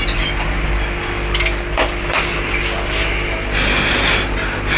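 A budgerigar being caught by hand in a wire cage: handling rustle, two sharp clicks about one and a half seconds in, and a few brief high scratchy sounds.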